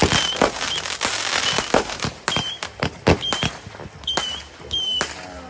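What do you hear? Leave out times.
Aerial fireworks going off repeatedly: many sharp bangs and pops at irregular intervals.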